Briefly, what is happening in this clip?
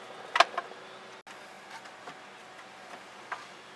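Sharp plastic clicks and snaps from a pickup's dash center-stack trim bezel being worked free and its wiring connectors unclipped.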